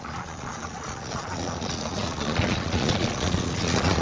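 A sled dog team and its loaded sled running over packed snow, with wind on the microphone. It makes a rushing, scuffing noise that grows steadily louder.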